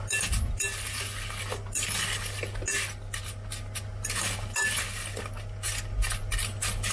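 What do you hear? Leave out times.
Diced apple pieces being tossed by hand in a glass mixing bowl.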